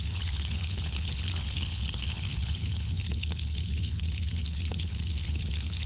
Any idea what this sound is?
Sound effects > Objects / House appliances
A looping version of a recent hydrophone recording requested by a fellow member.